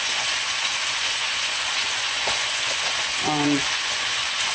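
Slivered cabbage stir-frying in margarine in a large skillet over high heat: a steady sizzling hiss.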